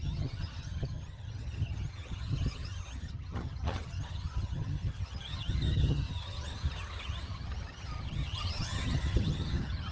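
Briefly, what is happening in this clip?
Traxxas Slash 2WD RC short-course trucks racing: the brushless motors whine high, their pitch rising and falling with throttle and braking. Low rumbling bursts come and go underneath.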